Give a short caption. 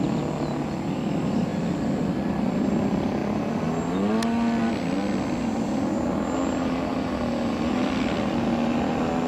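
The 30cc two-stroke gas engine of an MX2 aerobatic RC plane running in flight, its pitch rising and falling several times as the throttle changes.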